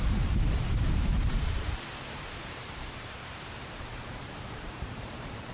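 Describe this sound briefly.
Steady hiss of wind and waves.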